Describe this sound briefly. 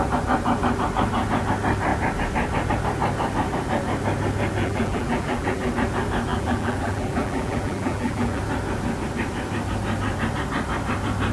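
Exhaust beats of a Brienz Rothorn Bahn steam rack locomotive, No. 2, in a rapid steady chuffing as it works hard pushing its carriages up the steep rack line, with a steady low hum beneath.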